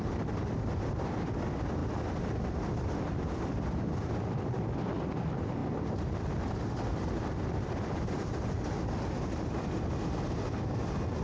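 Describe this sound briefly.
Scooter being ridden on city roads: a steady, unbroken rush of engine, tyre and wind noise with no distinct events.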